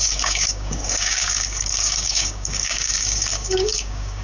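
A hand mixing sliced onions into a thick flour batter in a glass bowl: faint, irregular wet squishing and crinkling with small clicks.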